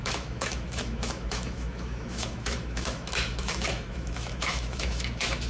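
A deck of tarot cards shuffled by hand, the cards slipping against each other in a string of sharp, irregular clicks, about two a second.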